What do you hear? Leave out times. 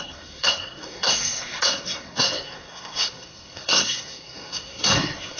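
Metal dishes and utensils clinking and clattering off and on, a dozen or so sharp knocks, some with a short ringing tone.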